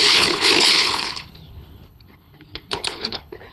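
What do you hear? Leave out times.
Cordless power tool running bolts down in five bursts.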